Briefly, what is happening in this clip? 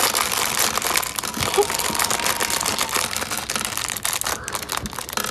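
Thin clear plastic bag crinkling and rustling continuously as hands work it and shake small LEGO DOTS tiles out of it.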